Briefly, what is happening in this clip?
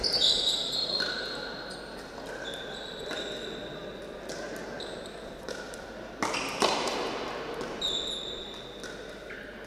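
Pickleball rally: paddles hitting the hard plastic ball with sharp pops at irregular intervals, and court shoes giving several high squeaks on the hall floor between hits.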